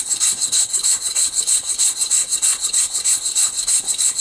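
Small single-cylinder model slide-valve engine running on compressed air: an even, hissing exhaust chuff about three times a second. It cuts off abruptly near the end.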